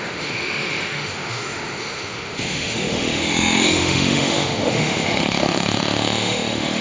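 A small petrol engine running, growing louder about two and a half seconds in and easing off slightly toward the end.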